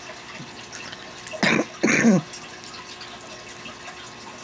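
A woman coughs twice in quick succession, about one and a half seconds in.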